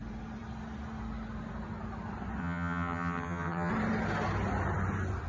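A motor vehicle running nearby, passing by: a low engine hum with tyre-and-road noise that swells to its loudest about three and a half seconds in, then eases off.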